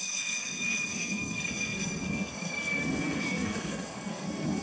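Dassault Rafale's twin Snecma M88 jet engines running at low power during the landing rollout: a steady high turbine whine over a rumble.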